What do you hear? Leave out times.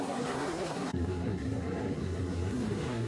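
Engines of several non-winged sprint cars running on a dirt oval, their pitch rising and falling as the cars circle.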